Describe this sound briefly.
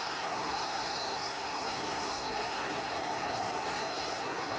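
Bombardier CRJ-series jet with two rear-mounted General Electric CF34 turbofans running at taxi power as it rolls past: a steady jet rush with a high whine that slides slowly down in pitch.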